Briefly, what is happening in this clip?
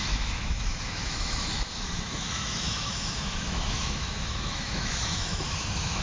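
GWR Saint-class 4-6-0 steam locomotive No. 2999 'Lady of Legend' hauling a train of coaches slowly past, with a steady rumble of wheels and running gear.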